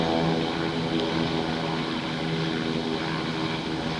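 Beechcraft King Air twin turboprop taxiing at low power: a steady propeller drone with an even, unchanging hum.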